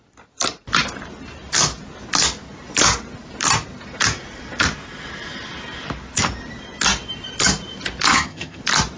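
Glossy slime being pressed and poked with fingers, giving a string of sharp, loud pops as trapped air pockets burst, about one every half-second to second, with a short pause about halfway through.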